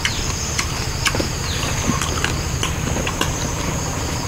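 Steady, faint high-pitched chirring of night insects, with a few soft sharp clicks scattered through.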